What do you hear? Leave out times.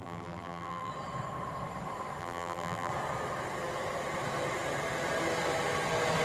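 Great Western Railway Class 387 Electrostar electric train approaching through the station, a rumble of wheels on rail with a thin whine, growing steadily louder as it draws near.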